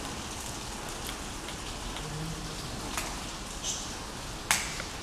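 Steady hiss from a handheld camera's microphone, broken by a few sharp clicks, the loudest near the end. A brief faint low tone sounds a little before the middle.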